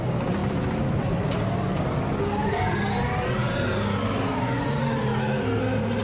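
Lo-fi mono cassette recording of a live rock band jamming: distorted electric guitars and bass holding low notes. A high sliding tone rises and falls back about two to four seconds in.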